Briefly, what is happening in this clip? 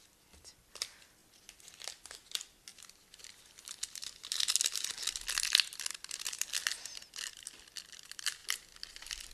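Foil trading-card pack wrapper being torn open and crinkled by hand, in irregular crackling spells.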